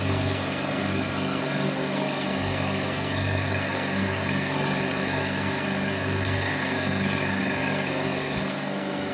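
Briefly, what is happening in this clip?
York reciprocating refrigeration compressor running: a steady mechanical hum with a slowly pulsing low tone. It is running with a leaking or defective valve reed, which the uploader takes for the cause of its cylinder head overheating to about 115 °C.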